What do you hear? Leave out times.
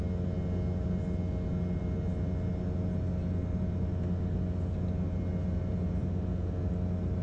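Steady jet cabin noise of an Embraer E195 in flight: a loud, even rush of air and the deep drone of its turbofan engines, with a low hum and a faint high whine held throughout.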